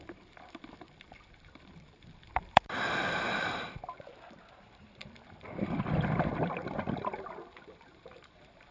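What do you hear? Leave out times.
Scuba diver breathing through a regulator, heard underwater through a camera housing: a hiss on each inhale.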